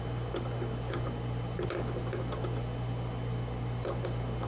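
Screwdriver tightening the mounting-bridge fastener screws of a CPU air cooler, giving faint, irregular clicks and ticks over a low steady hum.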